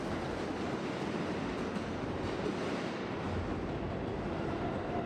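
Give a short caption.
R46 subway train pulling out and running past.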